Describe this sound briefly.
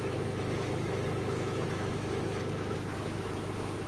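Electric vibrating flour sifter running with a steady mechanical hum.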